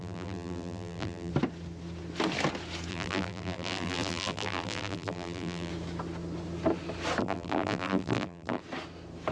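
A hand rummaging in a wooden sink cabinet: scattered clicks, light knocks and rustling as a paper towel is wiped around the water filter housing and fittings to check for leaks, over a steady low hum.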